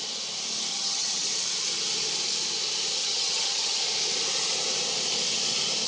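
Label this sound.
hiss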